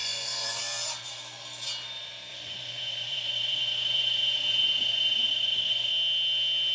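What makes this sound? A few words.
radial arm saw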